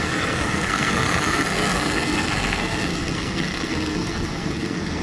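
N-scale Minitrix V160 model locomotives in double traction, their small electric motors whirring and wheels rolling on the track as the pair and their freight wagons run past close by. The sound swells to its loudest about two seconds in and eases slightly after, with a few faint clicks from the wheels on the rails.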